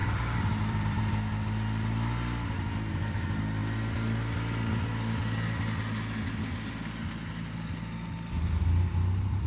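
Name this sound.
snowmobile engine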